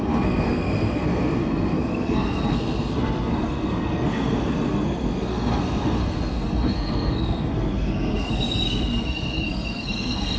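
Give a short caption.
New York City Subway train rolling into a terminal station, a loud steady rumble with rhythmic clicking over the rail joints.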